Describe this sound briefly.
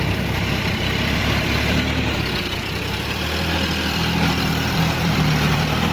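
Sonalika DI-50 RX tractor's diesel engine running steadily as it drives a rotary tiller through flooded paddy mud, with a steady hiss of rain and churning mud over it.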